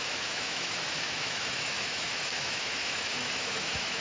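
Steady outdoor hiss of the forest undergrowth, with a thin, high, steady tone that drops out early and comes back past the middle.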